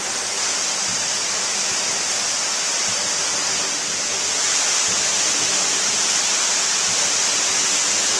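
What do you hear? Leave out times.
The River Tees in spate, churning through white-water rapids with a steady rushing of water.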